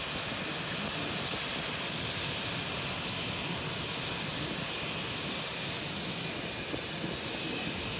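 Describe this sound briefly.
Aircraft turbine engine running steadily, a loud even rush with a constant high-pitched whine over it.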